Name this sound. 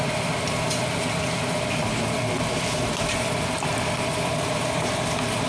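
plastic packet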